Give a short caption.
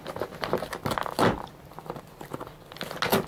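A red fox chewing and tearing at a cardboard box with its teeth: irregular bouts of cardboard ripping and crunching, with short pauses between.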